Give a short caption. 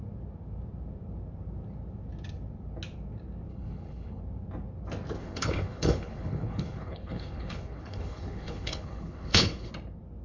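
Progressive reloading press decapping brass cases with an FW Arms decapping die.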